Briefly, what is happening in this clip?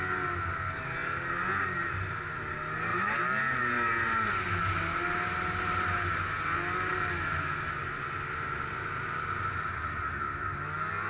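Snowmobile engine running under way, its pitch rising and falling as the throttle is opened and eased off.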